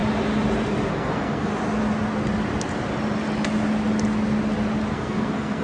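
Steady background din of a crowded railway station concourse: an even wash of noise with a constant low hum and a few faint clicks about three to four seconds in.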